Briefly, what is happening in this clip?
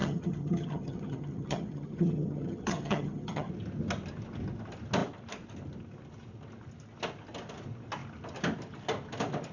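Heavy thunderstorm rain, with many close drops tapping and clicking near the microphone.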